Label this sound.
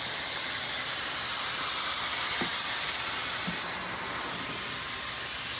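paint sprayer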